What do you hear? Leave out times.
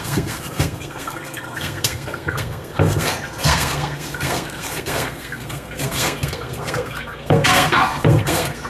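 Knife chopping tomato and green onions on a cutting board: irregular single knocks and short runs of chops over a steady low hum.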